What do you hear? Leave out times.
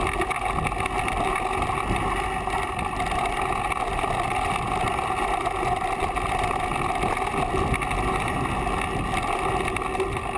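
Mountain bike riding down a dirt singletrack: a steady rush of wind noise on a point-of-view action camera's microphone, mixed with the rumble and rattle of tyres and frame over the trail.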